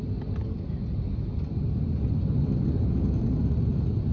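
Cabin noise inside an Airbus A330-300 airliner on approach: a steady, low rushing rumble of engines and airflow, rising slightly about two seconds in.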